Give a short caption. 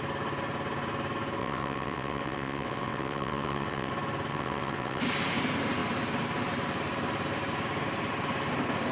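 Air compressor running steadily while silver chrome is sprayed onto a steel wheel with an air spray gun.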